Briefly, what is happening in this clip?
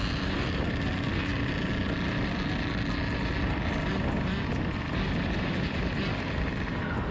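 Dirt bike engines running steadily at riding speed, with wind noise over the microphone.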